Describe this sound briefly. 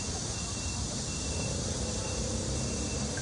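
Steady wind rush and street noise while riding a two-wheeler, picked up by a phone mounted at the front, with a low fluttering rumble from wind on the microphone.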